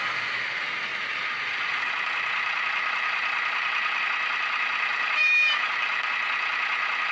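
Sound module of a Mehano Vossloh G1206 model diesel locomotive playing a diesel engine running sound through its small built-in speaker, thin with little bass. About five and a half seconds in, a short horn toot, the loudest sound here.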